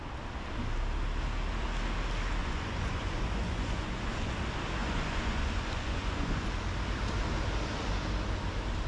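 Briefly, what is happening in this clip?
Car driving on a wet road, heard from inside the cabin: a steady low road rumble with tyre hiss.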